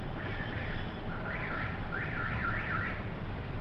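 A faint, high warbling alarm tone sweeping up and down about five times in quick succession, over steady low hiss.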